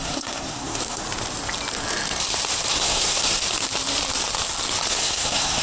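Fatty meat on skewers sizzling over hot charcoal, with many small crackles and pops as fat drips onto the coals. The sizzle grows louder a little over two seconds in.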